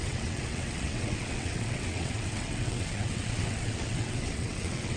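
Waterfall and river rapids rushing steadily into a pool, a continuous noise of falling water with a heavy low rumble.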